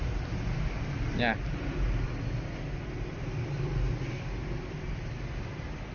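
Steady low hum and rumble of background noise, with no distinct events.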